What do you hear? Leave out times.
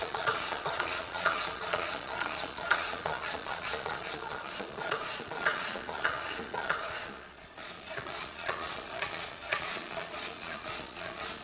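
Lie-Nielsen No. 60½ low-angle block plane taking repeated short strokes across a wooden board, the blade shaving off curls.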